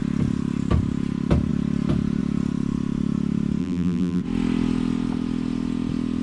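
A small engine running steadily, with a few light knocks in the first couple of seconds; its note shifts slightly about four and a half seconds in.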